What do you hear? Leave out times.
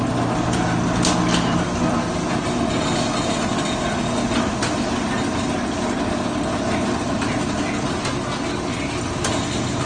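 Chain-drive garage door opener running steadily as it raises a sectional garage door: a constant motor hum that starts abruptly.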